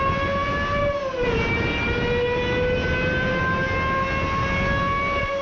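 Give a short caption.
Gordon Murray T50's Cosworth-built V12 at full throttle on a lap.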